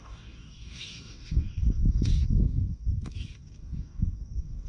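Insects droning steadily in one high, thin tone. Low rumbling thumps come in from about one and a half seconds in, with a few short sharp swishes among them.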